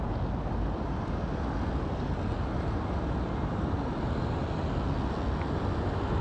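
Steady rushing noise from a moving bicycle on a city road: wind buffeting the microphone, mixed with the hum of surrounding motor traffic.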